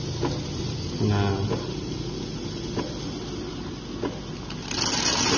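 Otten 708 automatic espresso machine steaming milk through its suction-tube frother into a steel jug: a steady pump hum with a soft hiss. About four and a half seconds in, a much louder hiss starts and cuts off abruptly near the end, as the frother is worked to build thick milk foam.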